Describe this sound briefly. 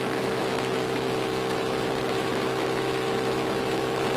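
Motorcycle engine running steadily under way, with wind rushing over the microphone.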